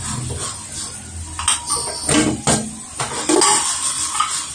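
Aluminium pressure cooker lid being worked free and lifted off once the steam pressure has been released: a few sharp metal clanks and scrapes, the loudest about three and a half seconds in.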